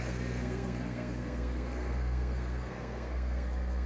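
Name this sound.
tractor engine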